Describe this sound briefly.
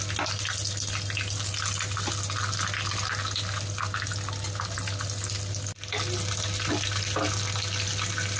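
Chopped dry fruits (cashews, almonds, pistachios, charoli) sizzling in hot ghee in a small frying pan, with a steel spoon stirring and scraping through them.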